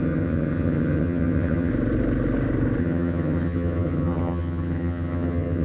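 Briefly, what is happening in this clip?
Suzuki DR650's single-cylinder four-stroke engine running under way, its pitch rising and falling with the throttle, with a few brief drops in loudness where the throttle eases off.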